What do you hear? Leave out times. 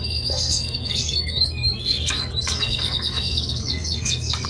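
Canaries chirping and singing.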